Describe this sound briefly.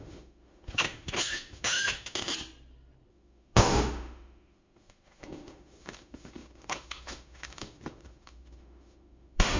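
Latex balloons, one of them filled with confetti, popped with a needle.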